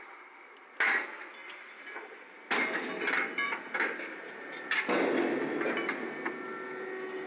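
Sharp metal-on-metal clanks and knocks, about eight of them at irregular intervals, as a steel rail-lifting clamp beam is set down on stacked steel rails and its clamps are fitted. The struck steel rings on after the blows, longest in the second half.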